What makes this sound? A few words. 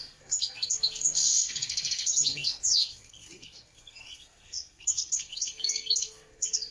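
songbird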